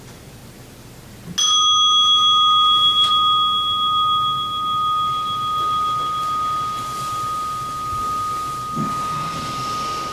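A single meditation bell strike about one and a half seconds in, ringing with a clear pitch and slowly fading over the next several seconds, marking the end of the sitting. A faint rustle of robes near the end.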